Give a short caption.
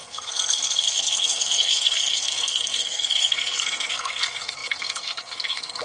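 Distilled water trickling from a squeeze bottle into the fill hole of a low lead-acid battery cell, a thin steady pour.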